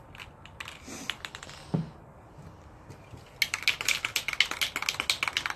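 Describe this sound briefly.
Aerosol spray paint can in use: scattered sharp clicks.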